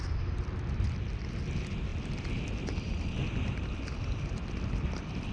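Steady low rumble of a car being driven: road and wind noise, with a faint hiss above it from about one and a half seconds in.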